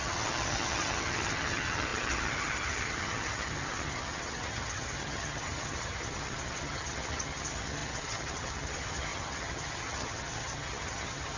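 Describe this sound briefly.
Steady rain falling, with a few scattered drip ticks.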